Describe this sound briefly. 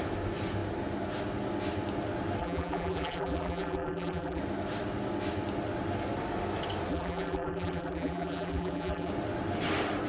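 Vertical milling machine running.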